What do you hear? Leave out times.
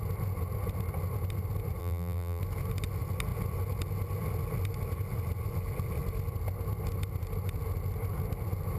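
Wind rushing over a handlebar-mounted camera's microphone as a road bike descends at speed: a loud, steady, low rumble with no let-up.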